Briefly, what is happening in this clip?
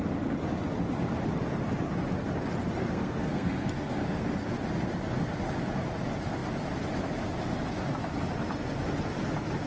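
Plasser RM-900 ballast cleaning machine working: its engines run steadily while the excavating chain digs and carries track ballast under the sleepers, a loud continuous machine noise with no let-up.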